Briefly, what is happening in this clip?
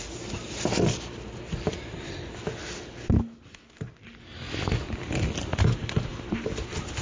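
Handling noise: fabric rustling and the phone rubbing and bumping close to the microphone as a Baby Alive doll is pulled into a cloth shirt, with a few sharp knocks scattered through.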